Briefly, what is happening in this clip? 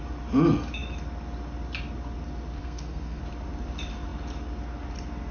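A metal fork clicking and scraping against a ceramic plate while a man eats, with a few short hummed vocal sounds.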